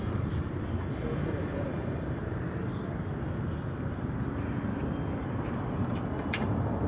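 Street ambience: a steady rumble of road traffic, with a brief sharp tick about six and a half seconds in.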